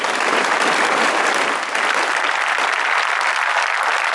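Congregation applauding: dense, steady clapping from a large crowd that swells up in the first half second and then holds.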